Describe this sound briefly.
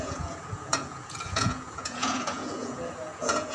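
A metal skimmer scraping and clinking against a steel karahi as fried dal fritters (dahi baray) are lifted out of the hot oil.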